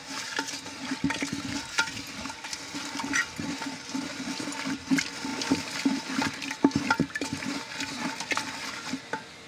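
A wooden stick stirring jaggery dissolving in water in an aluminium pot: liquid sloshing, with irregular knocks and scrapes as the stick hits the pot's sides and bottom. The syrup is kept moving so it does not stick and burn on the bottom.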